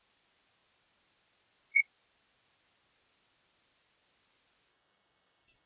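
A steady high-pitched whine with a fainter, higher tone above it, and a few faint short chirps about one and a half, three and a half and five and a half seconds in.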